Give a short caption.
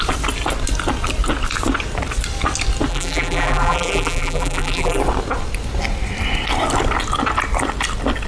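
Chewing and biting into cooked octopus, with many short clicks of the mouth throughout.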